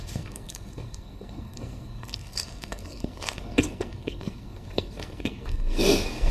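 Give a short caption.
Close-miked chewing and biting of a pizza slice with a crunchy base: irregular crunches, sharp mouth clicks and wet smacks.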